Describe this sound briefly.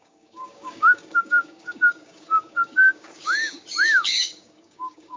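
Red-breasted parakeet whistling a short learned phrase over and over.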